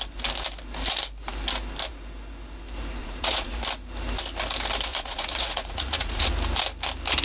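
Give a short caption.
MoYu Weilong 3x3 speedcube being turned fast during a timed solve: rapid bursts of plastic clicking and clacking, with short pauses between the bursts.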